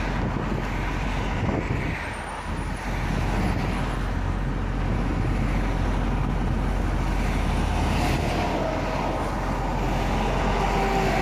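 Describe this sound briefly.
Freeway traffic noise: cars and trucks passing close by, engines and tyres in a steady wash.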